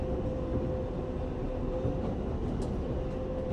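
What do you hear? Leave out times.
New York City subway 7 train running: a steady rumble of wheels on the track under a constant humming tone.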